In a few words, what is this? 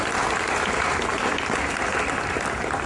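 applause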